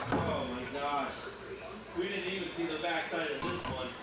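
Indistinct voices, with one sharp knock about a third of a second in and two quick clicks near the end.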